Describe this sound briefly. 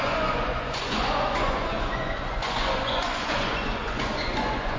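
Badminton rackets striking a shuttlecock during a doubles rally: about seven sharp hits at irregular intervals, echoing in a large indoor hall, with faint voices behind.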